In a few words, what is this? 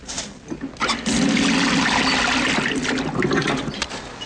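running water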